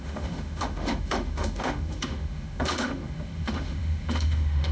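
Irregular small clicks and ticks of a Phillips screwdriver working the screws out of a Brother PR embroidery machine's plastic side cover, over a steady low hum.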